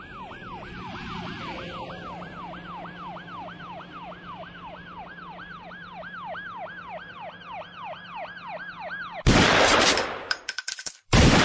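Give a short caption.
An emergency-vehicle siren in a fast up-and-down yelp, growing steadily louder.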